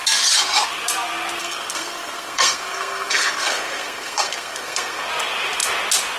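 Metal spatula scraping and knocking against a large metal wok as a chunky curry is stirred, about ten short strokes in all. Under them runs a steady hiss from the simmering curry.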